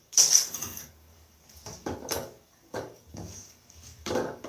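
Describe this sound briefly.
A puppy, upset after a bath, gives a string of short whines and yelps, about half a dozen, each starting suddenly.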